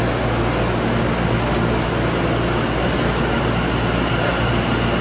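Electric commuter train approaching through the tunnel into an underground station, a steady low rumble with a faint thin high tone coming in during the second half.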